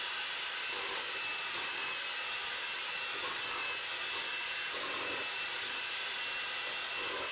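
Electric hand mixer running steadily, its twin beaters churning crumbly sugar cookie dough in a stainless steel bowl: a loud, even motor whine with a thin high tone.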